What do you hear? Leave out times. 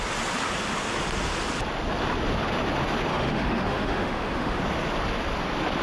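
Ocean swell surging and breaking white over a rock ledge, with wind buffeting the microphone.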